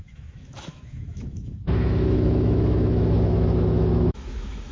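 Floatplane engine and propeller heard inside the cockpit in flight: a loud, steady drone that starts abruptly about two seconds in and cuts off suddenly near the end. Before and after it there is only a softer low rumble.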